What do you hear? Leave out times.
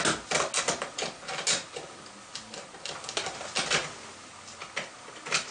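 A hand screwdriver working screws out of a plastic Sony clock radio case: irregular sharp clicks and taps of the tip in the screw heads and against the housing.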